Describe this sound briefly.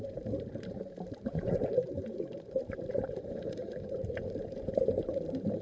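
Underwater sound heard through a camera housing.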